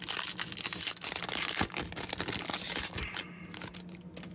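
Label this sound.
card pack wrapper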